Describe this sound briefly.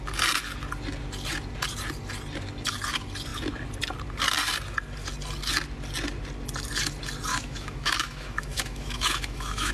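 Thick freezer frost being scraped loose, a run of quick, irregular crunchy scrapes over a steady low hum.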